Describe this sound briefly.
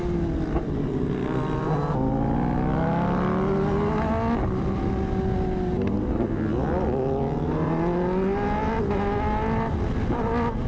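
Kawasaki ZX-10R superbike's inline-four engine running hard under riding, its pitch climbing as it accelerates and falling again several times through the gears.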